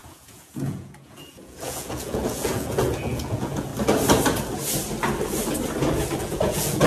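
Wheels of an aluminium hard-shell suitcase rolling and rattling over the floor and across a lift's threshold, a dense run of clatter that starts about one and a half seconds in, after a knock at the start.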